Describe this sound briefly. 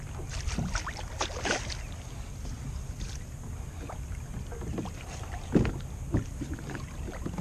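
Steady low wind rumble on the microphone, broken by irregular splashes and knocks as a hooked red drum is fought beside a kayak and scooped into a landing net.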